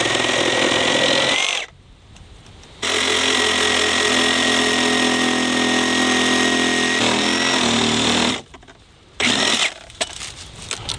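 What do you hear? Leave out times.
Milwaukee cordless reciprocating saw with an axe blade cutting through a wooden 4x4 post close to the ground.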